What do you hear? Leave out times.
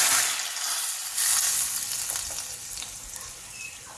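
Sliced garlic and panch phoron sizzling in hot oil in a frying pan, stirred with a wooden spatula that clicks against the pan a few times.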